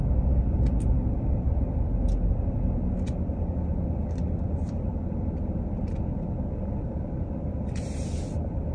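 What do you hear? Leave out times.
Vehicle engine and low rumble heard from inside the cabin while slowing and waiting at a gate.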